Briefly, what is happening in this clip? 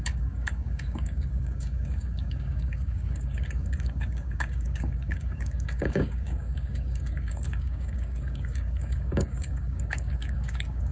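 A domestic cat chewing and lapping wet shredded chicken close to the microphone: irregular small wet clicks and smacks.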